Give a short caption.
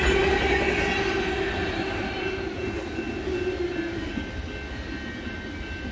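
Oil train of loaded tank cars rolling past, with wheels rumbling on the rails and a steady high wheel squeal.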